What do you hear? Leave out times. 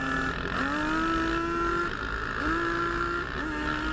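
Sport ATV engine revving through the throttle.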